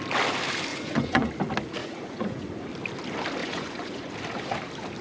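Water splashing and sloshing as a scuba diver surfaces beside a boat and hauls himself aboard, with a few sharp knocks of gear against the boat. Under it runs a steady rush of wind and sea.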